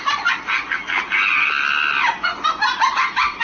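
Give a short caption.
Chicken-like clucking.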